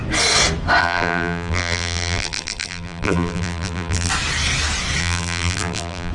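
Close-up skincare handling sounds: short rubbing swishes, a quick run of sharp clicks and taps, then a hiss lasting over a second, followed by a few more clicks.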